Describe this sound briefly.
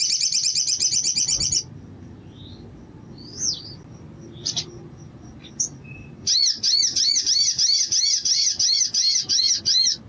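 Male olive-backed sunbird singing.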